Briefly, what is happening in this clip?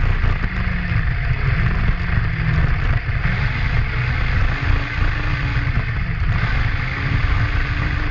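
Honda CBR1000 inline-four motorcycle engine in a homemade crosskart buggy, revving up and down repeatedly as it drives. Heavy low rumbling wind and road noise sits under it, picked up by the exposed camera near the front tyre.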